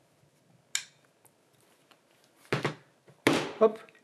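Metal pedal axle being pushed through a nylon pedal and its metal support bracket by hand: one sharp click about a second in, light ticking and rubbing after it, then louder handling knocks near the end.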